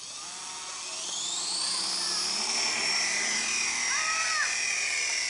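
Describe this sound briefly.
Electric RC helicopter's main and tail rotor motors (3900 kV main motor, 1700 kV tail motor) spooling up from rest.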